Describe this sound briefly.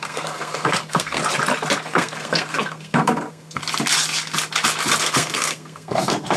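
Water being stirred by hand, swishing with many irregular knocks and scrapes, as beer enhancer is mixed into hot water to dissolve the clumps. A steady low hum runs underneath.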